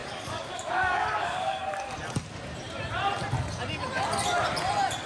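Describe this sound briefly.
Volleyball play in a big, echoing hall: players shouting calls, with sharp smacks of hands on the ball and balls bouncing on the court floor. Underneath runs a constant din of many voices from the surrounding courts.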